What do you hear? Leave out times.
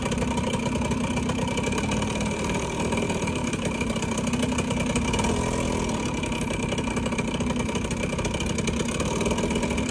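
Motorcycle engine running amid steady road and traffic noise.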